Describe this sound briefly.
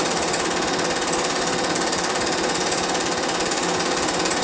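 Film projector running: the steady mechanical whirr and clatter of the film transport, with a low hum underneath, even and unchanging throughout.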